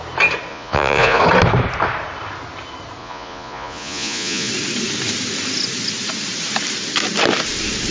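Cardboard scraping and knocking as the box trap's stick trigger is handled and set, loudest about a second in; then a steady outdoor hiss with a few sharp taps.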